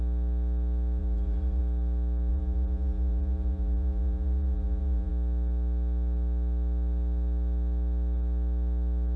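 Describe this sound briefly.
Steady electrical mains hum with a buzzy row of overtones, unchanging throughout, over an otherwise quiet room during silent prayer.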